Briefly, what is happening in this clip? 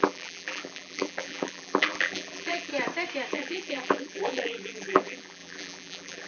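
Omena (small fish) frying in hot oil in a sufuria, sizzling steadily, while a spoon knocks and scrapes against the pot as they are stirred.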